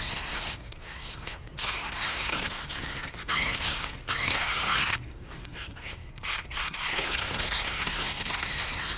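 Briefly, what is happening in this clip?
Small electric motors and gears of a toy RC rock crawler whining in on-and-off bursts as it is driven through shallow water, with splashing.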